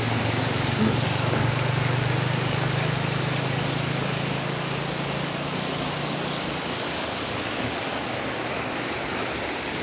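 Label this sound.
engine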